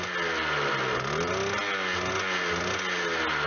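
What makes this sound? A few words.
moped engine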